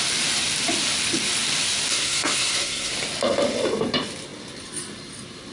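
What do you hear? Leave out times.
Chopped onions, tomatoes and cashew pieces sizzling in oil in a nonstick frying pan while a wooden spatula stirs them, with scattered light knocks of the spatula on the pan.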